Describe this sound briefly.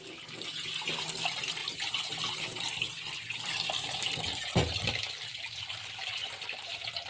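Kitchen tap running into a plastic colander of fresh chhena curds over a steel sink, splashing as the curds are rinsed by hand.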